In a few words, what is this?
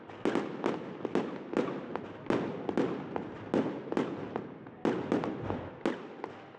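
fireworks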